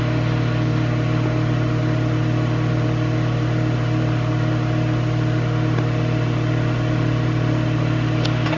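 Whirlpool microwave oven running with a steady electrical hum that stops about eight seconds in as its countdown finishes. The cycle ends without a beep because the beeper has been silenced.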